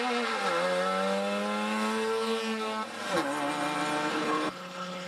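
Trabant 601 rally car's engine revving hard as it goes through a corner, its pitch dipping briefly about half a second in, then holding high before dropping at a gear change around three seconds in and climbing again. The sound falls away suddenly about four and a half seconds in.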